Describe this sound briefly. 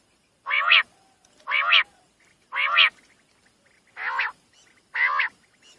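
Common quail calls, repeated with short silences between.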